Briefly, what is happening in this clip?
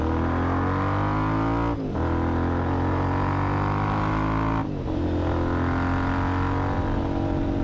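Sport motorcycle with a full-system exhaust accelerating through the gears.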